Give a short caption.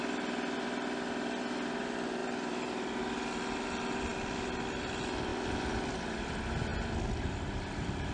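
Kubota compact tractor's diesel engine running steadily at low speed, its pitch shifting slightly now and then as it creeps forward.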